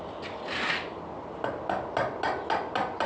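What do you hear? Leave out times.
Round-headed mallet striking a tungsten carbide chisel into limestone, carving the stone.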